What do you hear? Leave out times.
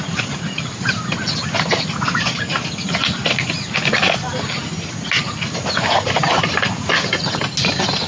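Light, irregular clicks and knocks of split bamboo strips being handled and fitted into a bamboo frame.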